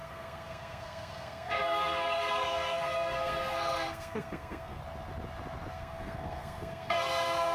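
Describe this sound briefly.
Freight train's diesel locomotive sounding its multi-chime air horn in the grade-crossing signal: two long blasts, one short and one long, over the low rumble of the locomotive.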